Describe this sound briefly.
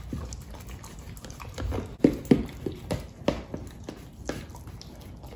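Welsh corgi eating from a plastic slow-feeder bowl.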